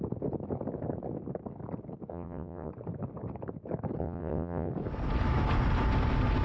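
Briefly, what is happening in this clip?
Bass boat running at about 77 mph: wind buffets the microphone over the rush of air and water.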